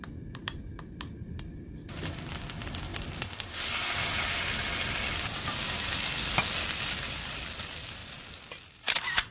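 A wooden spoon stirring and scooping Spam-and-tofu batter in a stainless steel bowl, with light clicks. From about one and a half seconds in, oil sizzles as Spam-and-tofu patties fry in a pan, jumping louder about three and a half seconds in and fading slowly. Near the end there are two sharp loud bursts, then it cuts off.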